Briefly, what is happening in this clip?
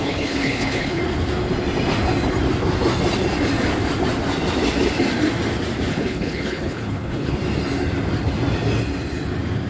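Union Pacific intermodal freight train of trailers on flatcars rolling past close by: a steady loud rumble and clatter of steel wheels on rail, with a wavering high squeal from the wheels.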